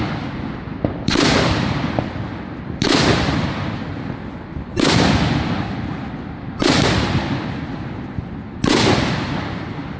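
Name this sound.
firework cake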